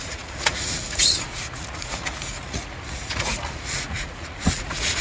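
Handling noise as a foam-insulated copper line set is worked into place: rubbing and rustling of the insulation sleeve, with scattered small knocks and clicks. The sharpest knock comes a little before the end.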